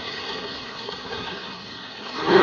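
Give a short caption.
Low, rattling alligator sounds between roars.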